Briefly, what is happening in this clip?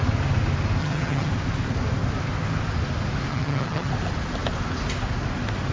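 Steady low mechanical rumble with a hiss above it.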